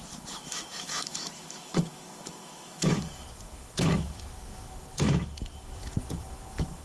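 Cleaver chopping a raw chicken carcass on a wooden cutting board: four sharp chops about a second apart, the later two loudest, followed by a couple of lighter knife taps.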